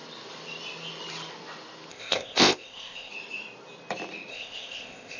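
Cordless drill run in two short bursts, a quarter second apart, boring a hole in a thin hardwood piece, followed by a single click. Faint bird chirps in the background.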